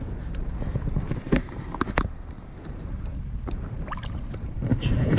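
Low rumble of wind buffeting an action camera's microphone in an inflatable boat, with several sharp knocks and handling noises, and a louder swell of noise about five seconds in.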